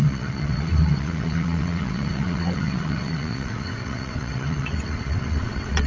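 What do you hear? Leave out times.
Steady low rumble of a car driving, heard inside the cabin.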